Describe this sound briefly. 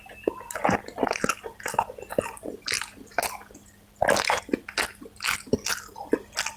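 Close-miked chewing of rice and tempeh eaten by hand: irregular wet mouth clicks and crunches.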